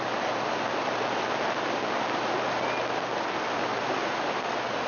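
Heavy downpour: a dense, steady hiss of rain falling.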